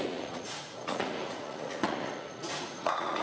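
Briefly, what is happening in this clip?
Bowling alley noise.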